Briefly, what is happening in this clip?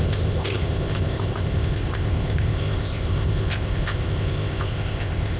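Outdoor ambience: a steady low rumble with scattered sharp clicks and short high chirps.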